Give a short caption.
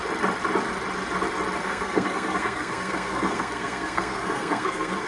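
Film projector running steadily, its motor and film-transport mechanism making a continuous mechanical noise while film with no optical soundtrack runs through it.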